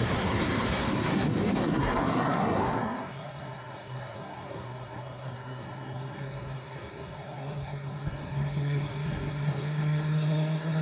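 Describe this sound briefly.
Manx Electric Railway tram hauling a trailer and a mail van runs past close by, its wheels clattering and squealing on the rails.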